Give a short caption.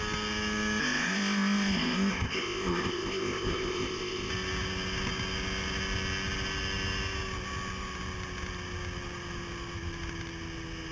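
Yamaha motorcycle engine heard from the rider's seat with wind rush.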